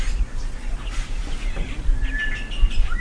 Namibia - Okavango - Ngepi Camp - Okavango birds
birds in the Okavango region, by the river shore in the Ngepi Camp.